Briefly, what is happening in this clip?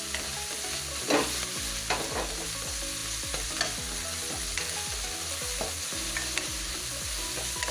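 Sliced onions and chicken sizzling in hot oil in a wok over high heat, stirred with a spatula that scrapes and clacks against the pan now and then, a few clacks standing out louder.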